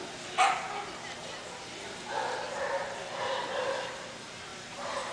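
A dog gives one sharp yip about half a second in, the loudest sound here, over people talking in the background.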